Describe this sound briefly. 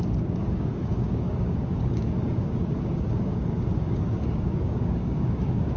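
Steady in-flight cabin noise of a Boeing 777-200LR, the low rush of engines and airflow.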